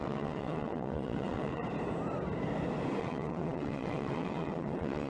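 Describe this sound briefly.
Seibu 20000-series electric train passing close by, wheels clattering over the rails, with a level-crossing bell ringing over and over.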